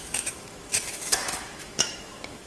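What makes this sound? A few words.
vegetable peeler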